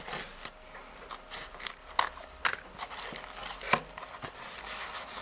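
Scissors cutting open a small cardboard parcel box, then the cardboard and paper wrapping being handled: a string of irregular sharp snips and clicks.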